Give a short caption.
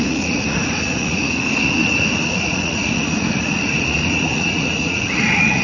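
Steady chorus of crickets at night, a continuous high trill.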